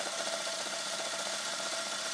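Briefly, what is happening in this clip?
Sewing machine running steadily as it stitches freehand satin-stitch embroidery into cloth.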